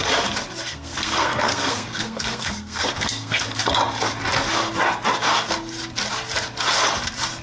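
Silicone pastry brush swept quickly and repeatedly over the oiled bottom and sides of a round metal baking tin, making a run of irregular rubbing and scraping strokes.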